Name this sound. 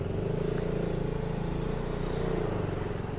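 motorcycle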